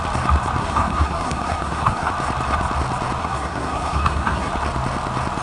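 Model Milwaukee Road Hiawatha train running on the layout's track out of view: a steady motor hum with a fast, even clicking of wheels over the rails.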